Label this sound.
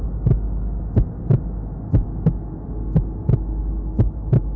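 ticking clock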